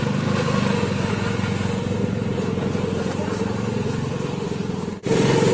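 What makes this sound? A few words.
snowmobile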